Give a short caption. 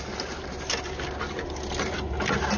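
Scattered metallic clinks and knocks of scrap wire and metal debris being handled off a fishing magnet.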